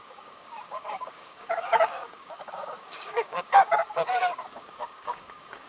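A flock of domestic geese honking, several birds calling over each other in short bursts that peak about one and a half and three and a half seconds in.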